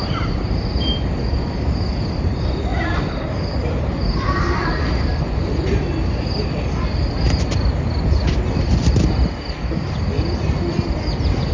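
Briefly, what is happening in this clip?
Insects chirring steadily in a thin, high, slightly pulsing band, over a low outdoor background rumble.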